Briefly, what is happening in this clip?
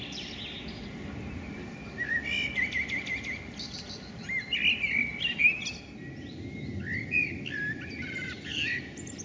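Songbirds singing.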